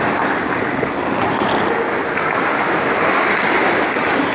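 Ice hockey skates scraping and carving across the ice in a steady hiss, with a few sharp clacks of sticks and puck, the loudest about one and a half seconds in.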